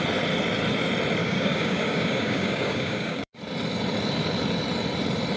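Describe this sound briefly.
Handheld gas torch flame burning with a steady rushing sound while it heats small steel parts red-hot.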